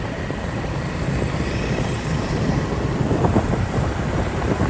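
Steady low rumble of wind on the microphone and road noise while riding along a street, with motorbike traffic ahead.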